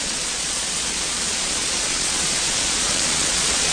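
Steady hiss of background room and recording noise, with no distinct event; it grows slightly louder over the few seconds.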